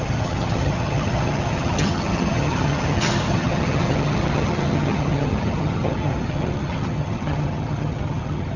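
A passenger train behind an electric locomotive rolling past at close range: a steady rumble of wheels on rail, with two sharp clanks about two and three seconds in.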